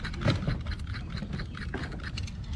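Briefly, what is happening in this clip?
Sheep bleating a few times.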